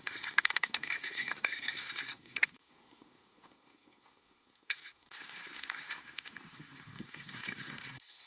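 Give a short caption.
Chopsticks stirring and tapping in a metal cooking pot over a wood fire, with running water behind. The sound changes abruptly several times, with scattered sharp taps and clicks.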